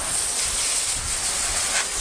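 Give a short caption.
Brief scrubbing with a stiff brush on a trailer wheel.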